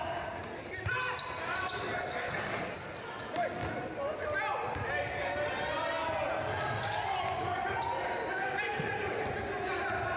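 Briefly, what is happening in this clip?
A basketball being dribbled on a hardwood gym floor, with indistinct voices from players and crowd echoing in a large hall.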